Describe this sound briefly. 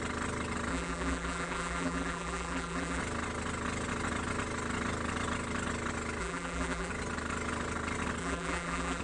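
Engine of a motorized outrigger fishing boat running steadily as the boat travels under way, its pitch and loudness unchanging.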